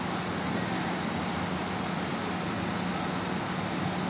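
Idling engines of the emergency vehicles, a fire engine and an ambulance, giving a steady drone with a constant low hum.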